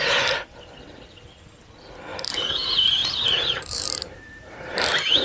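Fishing reel buzzing in two spells, a high tone that wavers in pitch, while a hooked carp is played on the rod; the first spell comes about halfway in, the second near the end.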